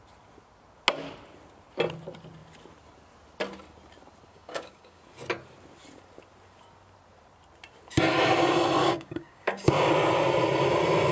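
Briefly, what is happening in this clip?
Split kindling sticks knocked and laid into a small cast-iron stove's firebox, a series of separate sharp clicks and clunks.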